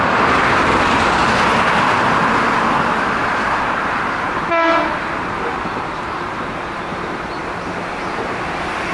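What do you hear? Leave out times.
Izukyu 100 series electric railcar KuMoHa 103 running along the line.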